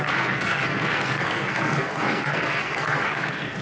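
Applause from members of parliament in a plenary chamber: steady clapping that eases off slightly near the end.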